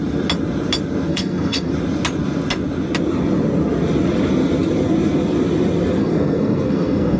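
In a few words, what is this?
hammer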